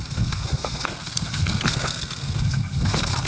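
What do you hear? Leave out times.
Mountain bike riding fast down a rough dirt trail, heard from a camera on the handlebars: a constant low wind rumble on the microphone, with frequent knocks and rattles as the bike bounces over the ground.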